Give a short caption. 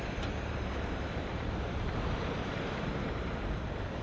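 Steady road traffic noise on a busy city street, a continuous wash of passing vehicles.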